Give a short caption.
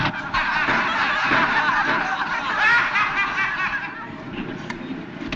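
A slapstick scramble of men's wordless yelps, squeals and laughter-like cries over scuffling and clatter.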